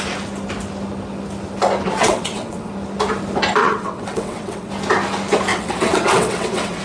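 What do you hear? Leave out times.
Scattered knocks and clinks of cookware and utensils being handled, with a steady low hum underneath.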